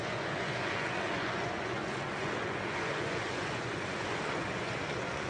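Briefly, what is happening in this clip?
Engines of many demolition derby cars running and revving together in a steady, dense din inside a covered stadium, their pitch wavering up and down.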